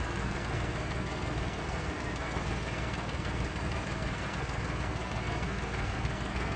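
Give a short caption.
Mercedes-Benz 1922 tipper truck's diesel engine idling steadily while it drives the hydraulics that lower the tipping bed.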